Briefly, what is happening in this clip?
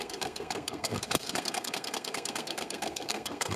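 Small Stuart Little Major hit-and-miss engine running.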